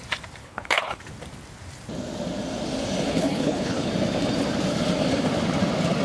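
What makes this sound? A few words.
light-rail train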